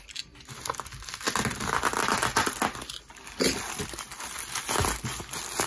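Bubble wrap and a thin plastic bag crinkling as they are unwrapped and pulled open by hand. The crinkling starts about half a second in and goes on in irregular bursts.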